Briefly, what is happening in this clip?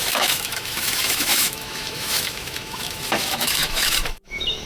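Dry grass rustling and crackling as it is handled and pushed into a bamboo wall.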